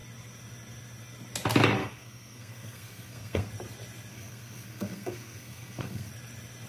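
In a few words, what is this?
frying pan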